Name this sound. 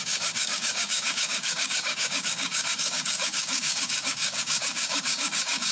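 hand saw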